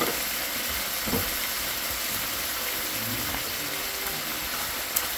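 Thick onion-and-soy sauce sizzling and bubbling in a frying pan, a steady hiss. A light tap about one and a half seconds in.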